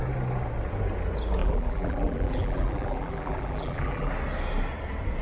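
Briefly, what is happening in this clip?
City street traffic: car engines running and passing.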